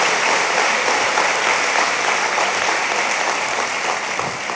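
Congregation applauding, a steady patter of many hands clapping that slowly dies away near the end.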